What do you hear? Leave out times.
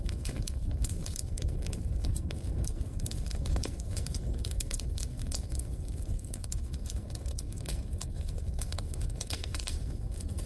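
Wood fire crackling in a fireplace: irregular sharp pops and snaps over a steady low rumble.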